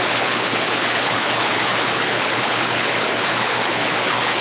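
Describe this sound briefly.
Heavy tropical rain falling in a steady hiss.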